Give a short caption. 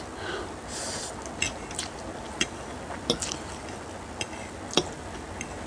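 Close-up mouth sounds of eating spicy instant noodles.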